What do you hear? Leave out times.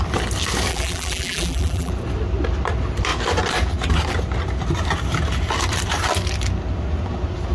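Hands tearing open a trading-card blaster box: plastic wrap crinkling and cardboard tearing.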